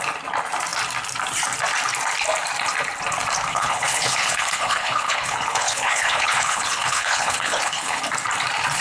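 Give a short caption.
Mutton keema tikkis deep-frying in hot oil.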